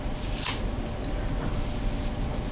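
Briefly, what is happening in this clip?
Tarot cards being handled and laid face up on a cloth-covered table.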